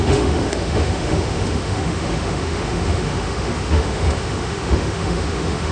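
Steady low rumble of a Hankyu train heard from inside the passenger car, with a few low thumps about two thirds of the way through.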